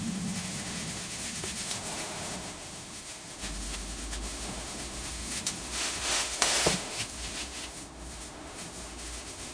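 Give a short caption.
Paintbrush dabbing and working polyester resin into fiberglass woven roving, with soft rustling from gloved hands and the plastic-covered work area.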